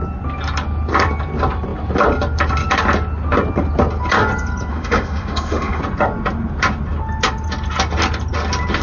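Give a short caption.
Ratchet wrench clicking in rapid runs as a nut is tightened onto a push-bumper mounting bolt at the truck's frame.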